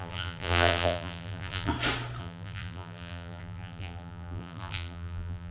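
Scattered rustles and clicks of eating from takeaway food: a metal spoon working in a bowl of rice, chopsticks and food containers being handled, over a steady low hum.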